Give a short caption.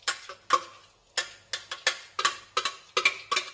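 Ground chili paste sizzling as it drops into hot cooking oil in a pan, with many irregular sharp taps and scrapes of a metal spoon knocking the paste out of a plastic food-chopper bowl and against the pan.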